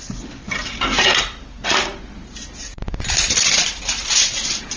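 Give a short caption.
Workbench handling noise.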